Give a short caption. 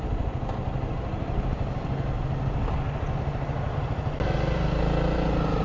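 Honda CRF300 motorcycle's single-cylinder engine running under way, with wind buffeting the microphone.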